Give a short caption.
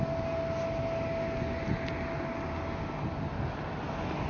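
Walking outdoors, filmed on a handheld camera.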